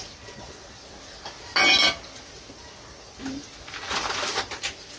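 A small steel bowl knocked once against the rim of an aluminium cooking pot about two seconds in, a short metallic clatter, as sugar is tipped into boiling water.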